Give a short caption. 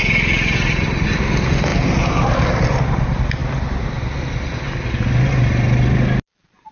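Wind buffeting a phone microphone in an open field.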